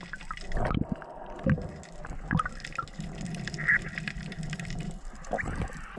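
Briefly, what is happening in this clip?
Underwater sound through a diving camera's housing: a low wash of moving water with a handful of sharp clicks and knocks scattered through it.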